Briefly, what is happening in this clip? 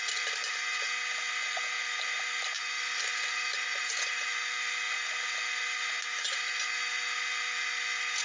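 Scattered clicks, knocks and light scrapes of a thin sheet-metal patch being bent by hand and tried against a steel fuel tank, over a steady background hum.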